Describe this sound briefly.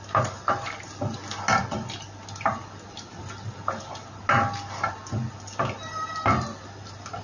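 Wooden spoon stirring a wet tomato masala in a stainless steel pan, with scattered knocks and short scrapes against the pan, some ringing briefly. Under them is a faint sizzle of the masala cooking with a little water added.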